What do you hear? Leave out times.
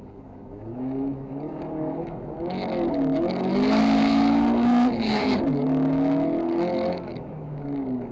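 Škoda 130 LR rally car's rear-mounted four-cylinder engine heard from inside the cabin, running at moderate revs.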